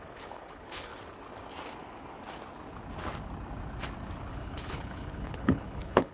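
Footsteps crunching on gravel with a low rumble building underneath, then two sharp clicks a little after five and a half seconds in as a car's front door handle and latch are released and the door is opened.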